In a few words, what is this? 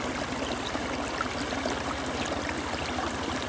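stream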